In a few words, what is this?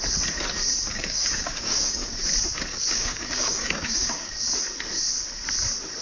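insect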